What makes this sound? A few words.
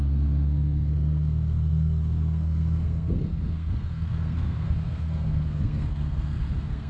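car engine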